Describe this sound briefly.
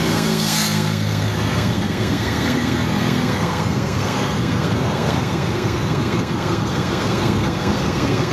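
Motor vehicle running steadily along a road, its engine and road noise close to the microphone.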